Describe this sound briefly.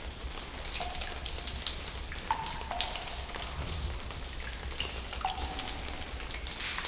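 Water dripping in a cave: drops falling at irregular intervals, several of them landing as short pitched plinks.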